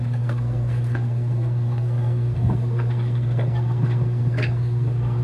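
A steady low hum with light clicks and taps scattered through it.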